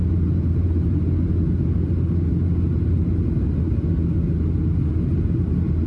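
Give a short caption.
Steady, loud low drone inside the cabin of a Boeing 737-800: its CFM56-7B jet engines and the airflow around the fuselage, running evenly with no change in pitch.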